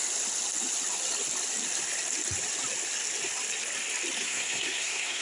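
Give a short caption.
Shallow, rocky river rushing over stones.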